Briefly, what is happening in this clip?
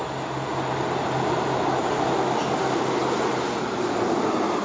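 Trains on the line through the station.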